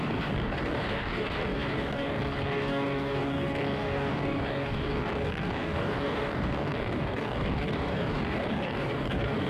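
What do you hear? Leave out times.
Brushless electric motor and pusher propeller of a Bixler 2 model plane in flight, running loudly at steady throttle as a steady whine over a rushing noise.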